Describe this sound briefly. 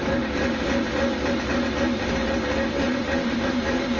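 1987 Kawasaki X2 jet ski's two-stroke twin idling out of the water on a stand, test-run to see whether tightening the exhaust manifold nuts has stopped its leaks.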